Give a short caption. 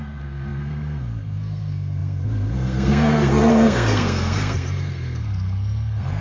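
Honda Talon 1000R side-by-side's parallel-twin engine revving up and down repeatedly as it is driven hard on dirt.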